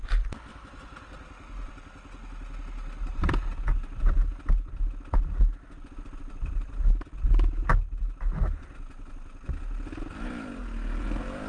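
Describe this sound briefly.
KTM EXC two-stroke enduro motorcycle engine ridden along a rough trail, pitch rising and falling over and over as the throttle is opened and closed, with knocks and clatter from the bike going over bumps.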